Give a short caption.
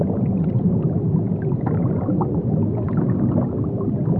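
Aquarium water bubbling and gurgling steadily, with small scattered bubble pops.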